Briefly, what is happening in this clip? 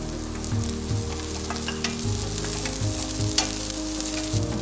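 Sliced onion sizzling in hot oil in a non-stick pan while it is stirred with a wooden spoon, with short scrapes of the spoon against the pan.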